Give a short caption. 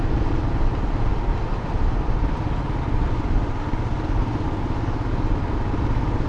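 Motorcycle being ridden at a steady speed: the engine runs evenly under a steady rush of wind and road noise.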